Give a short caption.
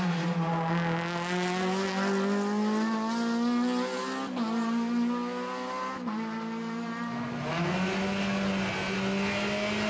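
Honda Civic race car's four-cylinder engine pulling hard at high revs. Its pitch climbs steadily and drops sharply at each gear change, several times over.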